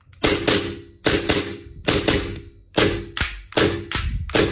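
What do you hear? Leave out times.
The steel slide of a WE Glock 19 gas blowback airsoft pistol being worked by hand, giving a run of sharp metallic clacks, many in close pairs, as it goes back and snaps forward.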